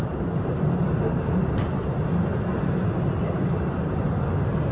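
Narrow-gauge cave train running on its rails: a steady low rumble, with a brief sharp high sound about two seconds in.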